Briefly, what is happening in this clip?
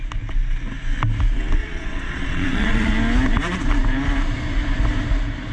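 Two-stroke KTM 150 SX motocross bike racing, its engine revving up and down over and over as it accelerates, shifts and slows, over a steady low rumble.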